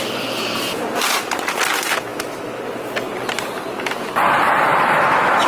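Steady café room tone with a low hum and a few sharp clatters, then a sudden cut to louder, even outdoor noise in a parking lot.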